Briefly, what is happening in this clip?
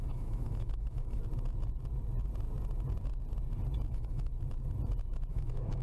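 A car driving.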